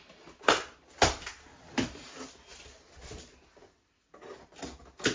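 Cardboard shipping box being opened by hand: scraping and rustling of cardboard and packing tape, broken by several sharp knocks against the box, the loudest just after half a second in and near the end.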